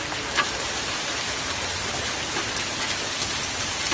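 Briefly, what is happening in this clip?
Heavy rain mixed with hail pouring down steadily, with scattered sharp ticks of stones striking.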